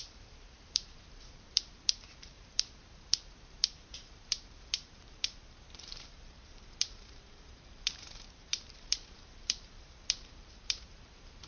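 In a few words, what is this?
clicks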